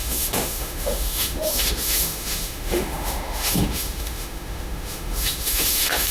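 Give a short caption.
Light clicks and rubbing from a Sony DSC-QX10 lens unit being turned over and worked on by hand, with a small metal tool.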